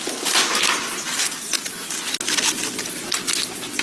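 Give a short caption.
Rustling and scattered clicks from hands handling raw pork skin and live crabs as they are packed into a pig carcass.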